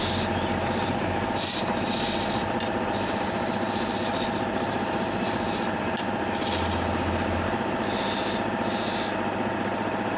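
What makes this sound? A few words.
wood lathe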